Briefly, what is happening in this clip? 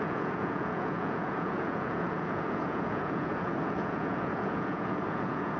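Steady airliner cabin noise in cruise flight.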